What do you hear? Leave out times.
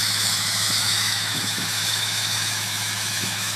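Ford 6.0 L Power Stroke V8 turbodiesel idling steadily shortly after a cold start at about −10 °C, still at normal idle before its high-idle warm-up comes on.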